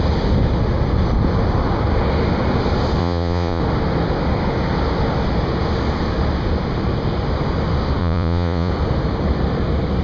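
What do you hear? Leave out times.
Distant jet airliner engines running at low power: a steady rushing noise with a thin steady whine through it, mixed with wind on the microphone.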